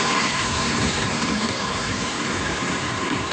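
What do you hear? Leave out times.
Bachmann Thoroughbred HO-scale Norfolk Southern model train running forward around an oval track: a steady whir of the locomotive's electric motor and gearing with wheels on the rails.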